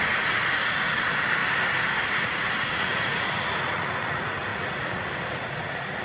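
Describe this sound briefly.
Jet engines of an Airbus A330 freighter running at low taxi power.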